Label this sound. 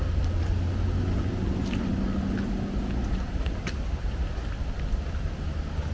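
motor vehicle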